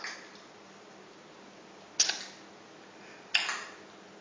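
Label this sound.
clicks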